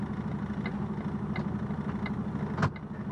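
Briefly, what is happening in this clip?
Semi-truck diesel engine idling steadily, heard from the cab.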